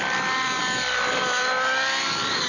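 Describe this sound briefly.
Rave ENV 90 nitro RC helicopter's engine and rotor running hard through aerobatic flight. Its pitch rises and falls over and over as throttle and rotor load change.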